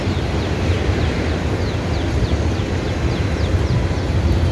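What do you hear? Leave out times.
Open-air rooftop ambience.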